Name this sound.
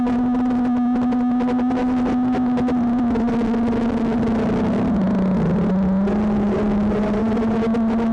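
drone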